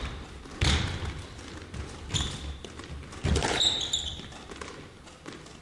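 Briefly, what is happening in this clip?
Squash rally: the ball smacking off rackets and walls in an irregular exchange, with sneakers squeaking on the hardwood floor and footsteps thudding.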